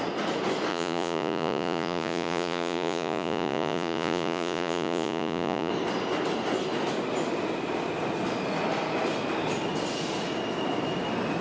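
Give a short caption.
A New York City subway train comes out of the tunnel and rolls along the platform.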